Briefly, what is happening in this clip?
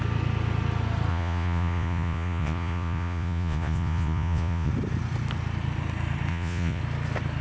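Tractor engine running steadily with a low hum, slowly growing fainter.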